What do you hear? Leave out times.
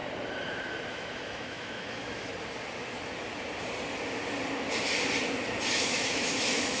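A JR West 321 series electric train with a Hitachi IGBT inverter running on the underground JR Tozai Line.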